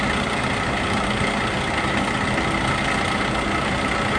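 LeBlond 3220-34 heavy-duty engine lathe running under power with the spindle turning, giving a steady, even hum with a faint high whine from the headstock gearing. It runs smoothly.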